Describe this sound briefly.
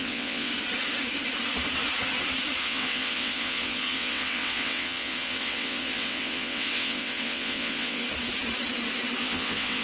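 Shop-built vapour blaster in use: a steady hiss of compressed air and water slurry jetting from the brass blast nozzle onto a painted metal part, over a steady low hum.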